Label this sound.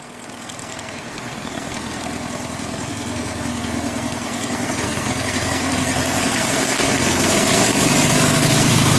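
car engine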